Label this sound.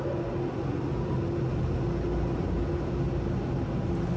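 car wash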